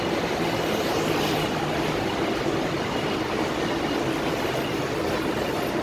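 Steady rushing street noise of passing traffic, with wind blowing across the phone's microphone.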